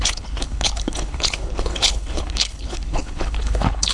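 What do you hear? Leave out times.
Close-miked eating of roasted chicken wings: the crisp skin crunches under bites, with continuous chewing and lip smacking, a dense run of small crackles and clicks.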